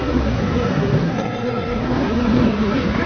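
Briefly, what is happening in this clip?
Heavy diesel trucks climbing a hill in slow traffic, engines running under load.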